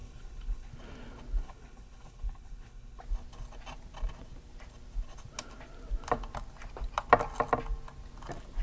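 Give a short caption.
Scattered light clicks and taps of hands handling wires and a soldering iron while soldering onto the volume pot of a Stratocaster's pickguard wiring.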